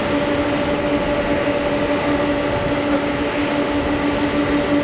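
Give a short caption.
Boeing 747 jet engines.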